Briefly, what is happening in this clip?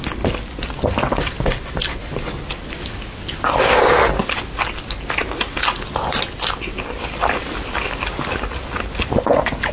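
Close-up eating sounds: a man chewing mouthfuls of rice and curry eaten by hand from a steel plate, with many small crunches and wet mouth clicks.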